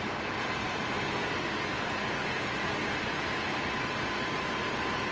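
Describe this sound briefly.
Tako Ferry car ferry under way.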